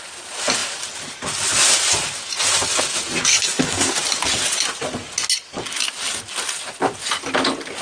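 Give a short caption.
Metal clicking and scraping as a hand tool and loose parts are worked against a disassembled Maytag twin-cylinder engine.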